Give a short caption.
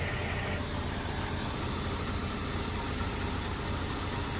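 Diesel engine of a crane truck running steadily.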